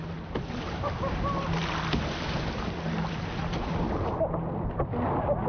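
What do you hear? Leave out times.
Rushing, churning water of the Shubenacadie River tidal bore's standing waves, splashing and slapping around an inflatable canoe as it rides through the rapids.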